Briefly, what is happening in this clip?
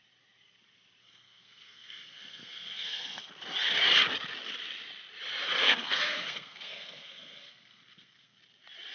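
HPI Savage Flux brushless electric RC monster truck on a 6S LiPo tearing across grass. A high motor and drivetrain whine runs throughout and swells loudly several times as the truck speeds close past, with the rush of tyres through grass.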